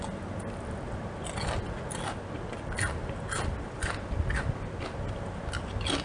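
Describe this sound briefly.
Potato chips (Lay's Classic) crunching as they are bitten and chewed.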